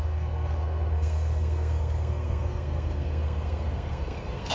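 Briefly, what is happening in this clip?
Long needle-nose pliers pulling the wire connectors off an AC condenser's dual run capacitor and freeing it from its bracket.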